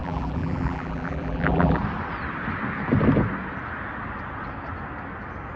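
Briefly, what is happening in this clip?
Road traffic: cars passing one at a time over a steady background of distant traffic.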